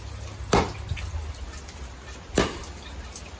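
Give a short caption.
Felling axe chopping and splitting firewood rounds on a chopping block.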